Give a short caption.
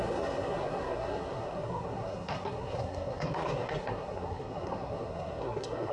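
Cat 305.5E2 mini excavator's diesel engine running steadily while the boom and bucket swing.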